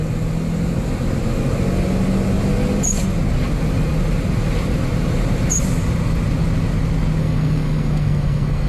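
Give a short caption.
Turbocharged Toyota Yaris 1.5 VVT-i four-cylinder engine heard from inside the cabin.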